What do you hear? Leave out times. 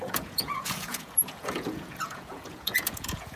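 Wooden oar knocking and scraping against a riveted metal rowboat and its oarlock, with short squeaks and water sloshing, as the boat is pushed off a wooden post.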